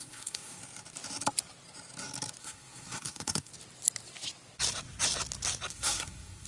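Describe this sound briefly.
Scandi-grind O1 tool-steel bushcraft knife shaving curls down a dry stick to make a feather stick: a run of short scraping strokes of the blade along the wood.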